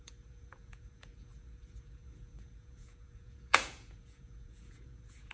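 The hard polycarbonate front piece of a Spigen Slim Armor Pro case snapping into place on a Galaxy Z Fold 6: one sharp plastic snap about three and a half seconds in, after a few faint plastic clicks from handling the case piece.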